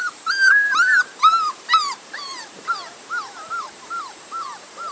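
Six-week-old Labrador retriever puppies whining: a run of short, high whines, two or three a second, louder in the first two seconds and softer after.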